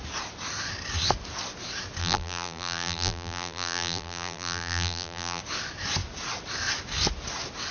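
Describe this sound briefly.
Knife blade shaving curls down a wooden stick, making a feather stick.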